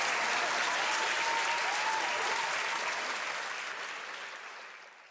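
Wedding guests applauding, the clapping fading out near the end.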